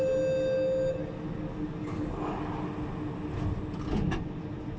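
Siemens VAL 208 rubber-tyred automatic metro train running through a tunnel, heard from inside the car: a steady rumble with a high steady tone that stops about a second in, and a few sharp clicks around four seconds in.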